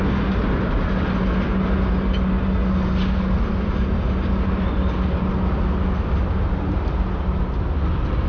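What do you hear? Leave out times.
EMD SD40-2XR diesel-electric locomotive and freight cars moving during switching: a steady diesel rumble with irregular clicks and clacks of wheels over rail joints.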